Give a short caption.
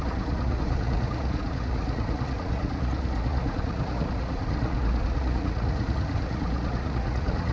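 Mercury Optimax two-stroke outboard motor idling steadily.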